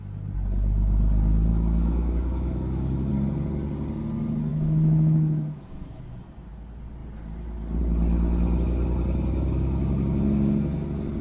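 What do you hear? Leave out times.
Kenworth semi truck's diesel engine with straight pipes, pulling up through the gears from a stop. The loud exhaust note climbs with each gear and drops at each of about four shifts, with a high whistle rising and falling alongside it.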